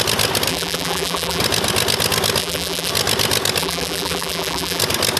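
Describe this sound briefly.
Rebuilt Lycoming O-540 six-cylinder, air-cooled, horizontally opposed aircraft engine running on a test stand.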